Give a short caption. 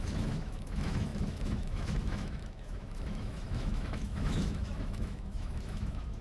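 Iveco Urbanway 12 CNG city bus heard from on board while driving: a loud, steady low rumble of engine and road, with scattered knocks and rattles from the cabin.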